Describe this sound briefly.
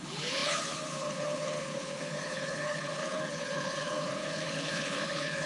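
DJI Tello quadcopter taking off.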